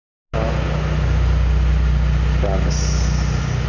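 A car engine idling with a steady low drone, cutting in abruptly about half a second in, with brief voices over it and a short high hiss about three seconds in.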